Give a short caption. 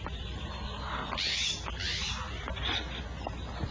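Barn owl beak snapping, a threat display.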